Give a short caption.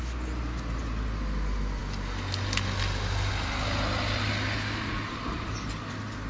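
Street traffic: a car passing.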